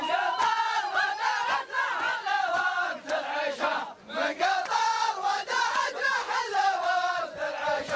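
A crowd of men chanting loudly in unison, the traditional group chant for a dagger dance, with sharp beats in a steady rhythm under the voices. The chant drops briefly about three and a half seconds in.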